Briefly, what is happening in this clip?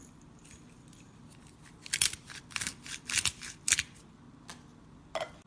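A spice container being worked to dust seasoning onto roasted corn: two sharp crunches.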